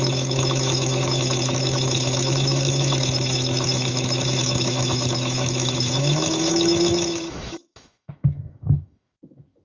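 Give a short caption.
Small hobby DC motors driving found-object kinetic sculptures.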